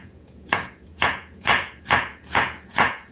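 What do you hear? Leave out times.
Chef's knife chopping zucchini and carrot on a wooden cutting board.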